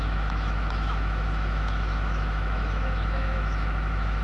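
Steady background hum with a steady higher buzz over it, and two faint clicks about half a second in.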